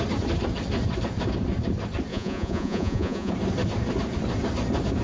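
Steam-hauled train on the move, heard from a carriage window: the steam locomotive's rapid, regular exhaust beats over the steady rumble and clatter of the carriage wheels on the rails.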